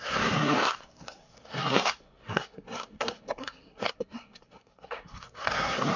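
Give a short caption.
Close-miked biting and chewing of fluffy freezer frost.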